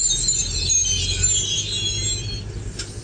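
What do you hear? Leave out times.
DB class 605 ICE-TD diesel multiple unit approaching and rolling past.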